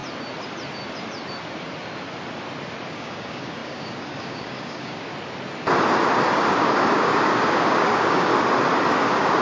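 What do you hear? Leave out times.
A fast-flowing mountain stream rushing steadily.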